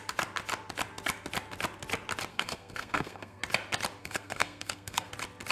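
A deck of tarot cards being shuffled by hand: a quick, even run of soft card slaps, several a second.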